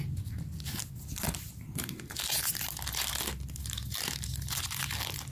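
Foil wrapper of a Topps Chrome trading-card pack crinkling and tearing as it is worked open by hand, in a run of irregular crackles.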